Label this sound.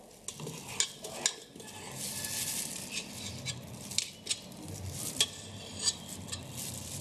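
ice cream scoop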